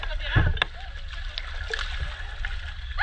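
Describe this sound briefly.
People's voices chattering.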